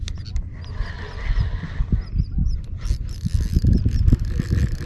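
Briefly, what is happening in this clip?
Birds calling in repeated short, high chirps.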